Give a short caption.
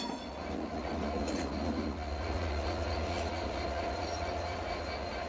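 Class 67 diesel-electric locomotive's EMD two-stroke V12 engine running as the locomotive moves light engine, with a steady low throb and a sustained whine.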